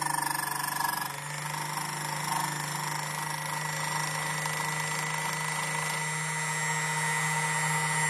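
Electric motor and cutter wheel of a Jensen Micro-Dial key code machine running steadily while the wheel cuts a notch into a B86 ignition key blank. The cutting is loudest in the first second, and a very high whine drops out about six seconds in.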